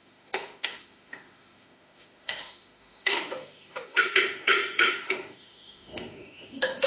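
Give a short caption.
Metal spoon clinking and scraping against a terracotta cooking pot while stirring meat, in short irregular knocks.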